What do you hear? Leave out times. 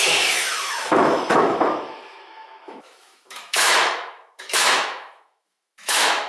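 Carpentry framing with 2x4 lumber.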